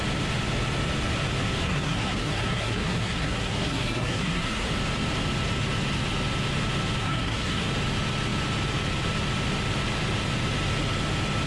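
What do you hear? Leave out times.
Helicopter in flight heard from inside the cabin: a loud, steady drone of engine and rotor with a thin high whine running through it.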